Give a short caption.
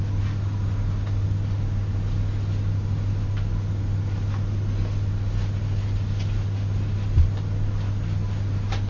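Steady low electrical or ventilation hum in a tiled room, with faint rustling and light clicks of hair being gathered and tied into a ponytail.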